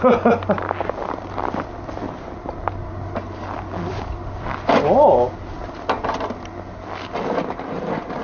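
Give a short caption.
Telescoping snow roof rake knocking and scraping as it is worked through snow on roof solar panels, in scattered short strokes.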